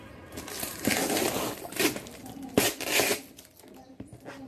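Cardboard carton being opened by hand: rustling and scraping at its packing tape, with a few sharp knocks against the box.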